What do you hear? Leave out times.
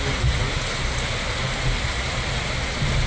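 Steady rain falling.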